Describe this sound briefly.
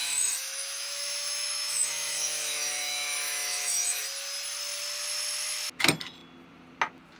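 A run of sharp clicks and knocks.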